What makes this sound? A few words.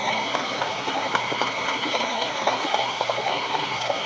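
model locomotive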